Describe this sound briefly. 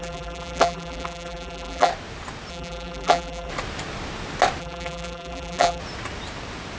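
Daisy PowerLine 901 multi-pump air rifle being pumped.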